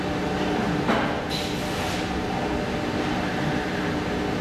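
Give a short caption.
Factory machinery humming steadily.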